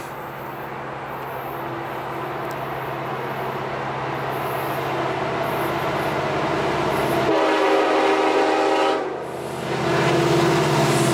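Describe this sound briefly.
CN freight train led by SD70M-2 diesel locomotives approaching and passing, engine and rail noise growing steadily louder.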